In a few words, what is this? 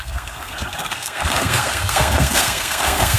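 water splashing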